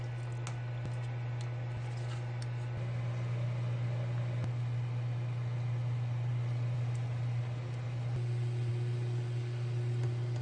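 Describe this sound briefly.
Pot of stock boiling on an induction cooktop under a steady low hum.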